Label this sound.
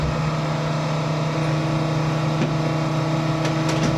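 heavy equipment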